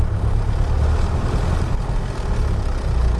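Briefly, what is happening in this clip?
Piper PA-28-161 Warrior's Lycoming O-320 four-cylinder engine running steadily at low power while taxiing, heard inside the cabin as a steady low rumble.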